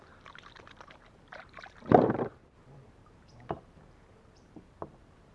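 Kayak paddle strokes through calm water: a run of small splashes, the loudest splash about two seconds in, and a couple of short sharp knocks later.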